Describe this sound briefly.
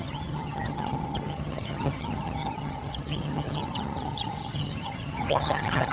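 Wildlife ambience.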